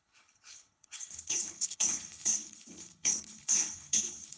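Mustard seeds being stirred around a dry iron kadhai while they roast, a rough scraping stroke roughly twice a second starting about a second in.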